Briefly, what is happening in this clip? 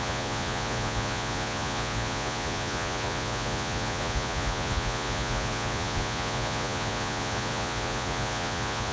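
Narrow two-tier waterfall pouring down a rock face: a steady, unchanging hiss of falling water.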